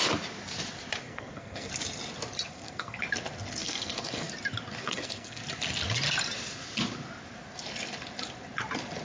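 Water poured from a glass bottle into a paper sack of soil, faintly trickling and dripping, with scattered small clicks and paper rustles.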